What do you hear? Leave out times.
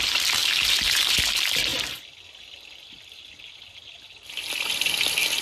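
Potatoes, onions and unpeeled garlic deep-frying in hot rendered fat in a large cauldron, a dense sizzling hiss.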